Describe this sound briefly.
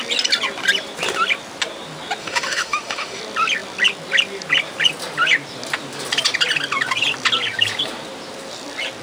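A flock of budgerigars chattering: a continuous stream of short, quick chirps and warbles from several birds at once.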